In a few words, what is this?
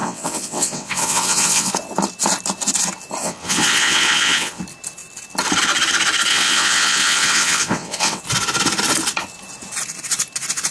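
sandpaper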